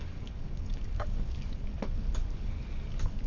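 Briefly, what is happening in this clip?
Cooking utensils clinking and scraping against a pan on a camp gas stove, many short knocks with a few longer clattering scrapes, ending with food being served from the pan into a bowl.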